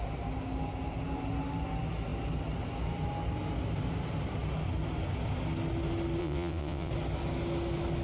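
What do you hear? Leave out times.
Interior running noise of an SMRT CT251 metro train.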